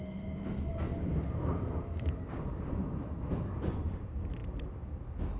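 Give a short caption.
Keikyu New 1000 series train under way, heard from inside the passenger car.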